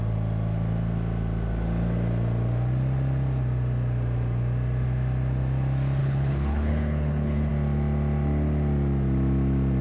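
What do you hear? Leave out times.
Motorcycle engine running under load on a climbing mountain road, heard from a helmet-mounted camera.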